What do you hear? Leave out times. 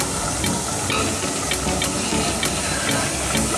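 Prawn biryani simmering on a low flame in an open aluminium pressure cooker.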